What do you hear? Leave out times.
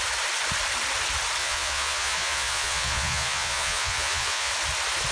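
Steady rush of flowing stream water.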